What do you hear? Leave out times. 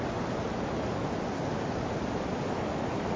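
Small sea waves breaking and washing up onto a sandy beach: a steady, even hiss of surf.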